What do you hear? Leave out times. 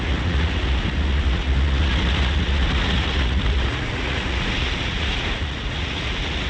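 Wind rushing over the microphone of a camera mounted outside a moving car, with tyre and road rumble underneath. The rush grows and eases in strength as the car drives.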